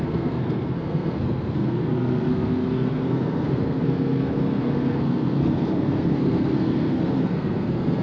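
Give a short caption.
In-cabin noise of a BMW 220d xDrive Gran Coupe cruising at motorway speed: steady tyre and wind noise with a low drone.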